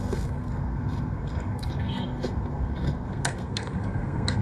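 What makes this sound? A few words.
spoon and jar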